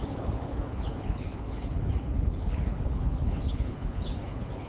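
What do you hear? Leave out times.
Wind rumbling on the microphone of a vehicle-mounted camera moving along a road, over steady road and engine noise.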